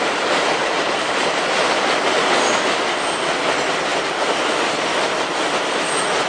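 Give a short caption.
A steady, even rushing noise with no rhythm, holding at one level throughout.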